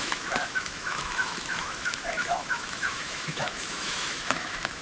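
Wild turkeys calling: a steady run of short, high notes, about three a second, with a few lower chirps and faint ticks among them.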